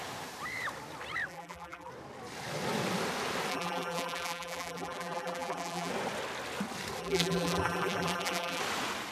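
Surf washing up onto a sandy beach, swelling and drawing back in waves, with two short high cries about a second in.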